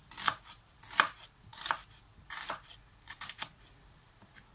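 Kitchen knife slicing a halved yellow onion and knocking on a wooden cutting board: a string of sharp chops roughly one a second, with a quicker run of cuts about two and a half to three and a half seconds in.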